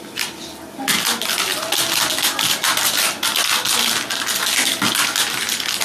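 Kittens at play with a wand toy: a rapid, irregular run of rustles and clicks that starts about half a second in, after a brief burst near the start.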